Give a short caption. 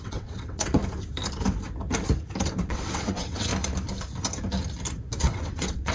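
Jigsaw puzzle pieces being handled on a table: a dense, irregular run of small clicks and taps as pieces are picked up, flipped and set down.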